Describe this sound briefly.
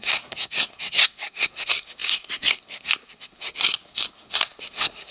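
Birch bark on a felled log crackling and tearing as a hand tool pries it away from the wood, in quick irregular snaps.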